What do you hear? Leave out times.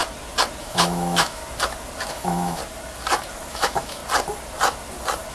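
Slicker brush working a mat out of a Maltese's long coat: faint, quick scratchy strokes at irregular intervals, with a few faint short tones in between.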